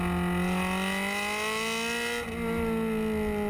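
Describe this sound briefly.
Ferrari 360 Challenge Stradale's V8 heard at the exhaust tips under way on track, its note climbing and falling as the car speeds up and slows.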